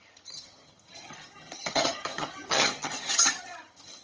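Ryan Williams stunt scooter hitting and clattering on concrete during a missed heel whip. Three sharp metallic impacts come about two, two and a half, and three and a half seconds in.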